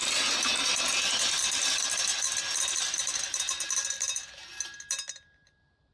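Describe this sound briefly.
A stream of small balls rolling and rattling along a steel rail channel: a dense, continuous metallic clatter of many small clicks.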